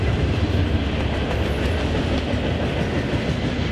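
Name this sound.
freight train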